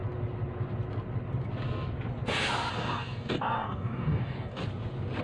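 Bus engine idling, heard from the driver's seat, with a sudden loud burst of noise about two and a half seconds in that fades within half a second, then two sharp clicks.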